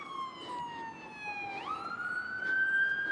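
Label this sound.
siren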